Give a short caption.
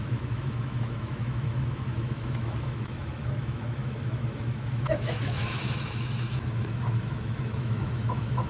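Steady low mechanical hum.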